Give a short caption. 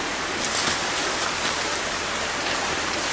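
Steady outdoor hiss with a few brief rustles and taps of a wooden stick poking through dry leaf litter and undergrowth.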